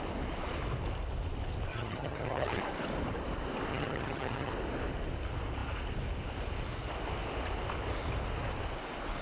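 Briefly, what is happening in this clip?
Surf washing and breaking over rocks at the water's edge, loud and continuous, with heavy wind buffeting on the microphone that swells and eases.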